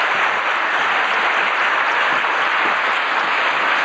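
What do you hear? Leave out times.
Audience applauding steadily, a long unbroken round of clapping.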